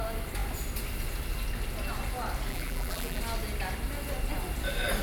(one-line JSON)
{"title": "Běixīn Rd, Xindian District - McDonald's meal counter", "date": "2012-11-07 09:06:00", "latitude": "24.97", "longitude": "121.54", "altitude": "27", "timezone": "Asia/Taipei"}